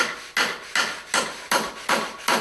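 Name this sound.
woodworking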